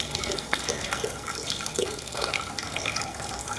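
Steady hiss of running water in a small tiled bathroom.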